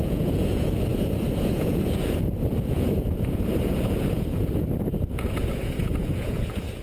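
Rushing wind noise on a GoPro's microphone, with skis running over groomed snow during a fast downhill run. It dies down near the end as the skier slows.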